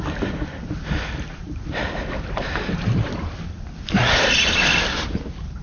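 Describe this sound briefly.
Water washing against the hull of a small boat at sea, with wind, coming in surges of hissing wash over a low rumble. Two sharp knocks stand out.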